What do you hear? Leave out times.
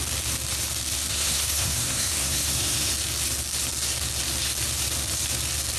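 Shredded chicken, onion and capsicum sizzling and crackling in a non-stick frying pan as a silicone spatula stirs them, over a steady low hum.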